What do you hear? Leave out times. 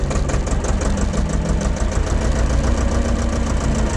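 Wheel loader's diesel engine running while the machine drives with a heavy round bale on its pallet fork, a rapid, even chugging.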